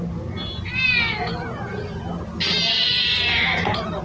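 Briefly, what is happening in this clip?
Mother cat and her newborn kittens mewing.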